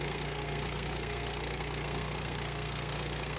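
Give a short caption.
Woodland Mills portable band sawmill's engine running steadily under load while its band blade saws lengthwise through a squared log.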